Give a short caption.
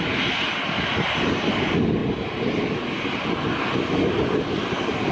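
Airbus A320 jet engines running at low thrust as the airliner taxis along the runway: a steady drone.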